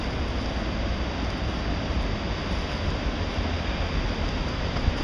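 Steady rush of the Kaweah River's flowing water, an even noise with no breaks.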